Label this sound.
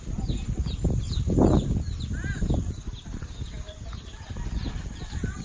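chicken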